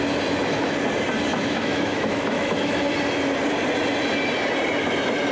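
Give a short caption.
Empty open-top coal hopper cars rolling past close by: the steel wheels running over the rails make a loud, steady rolling noise, with faint high tones held over it.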